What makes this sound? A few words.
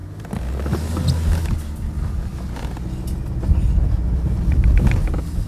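wind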